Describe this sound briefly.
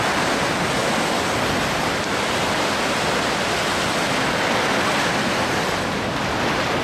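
A cargo ship launched sideways into a river.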